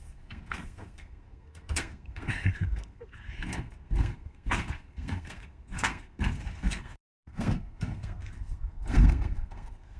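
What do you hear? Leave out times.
Scrap sheet metal and old eavestrough pieces clattering and banging as they are tossed and stacked in a pickup truck bed: a string of irregular knocks and rattles.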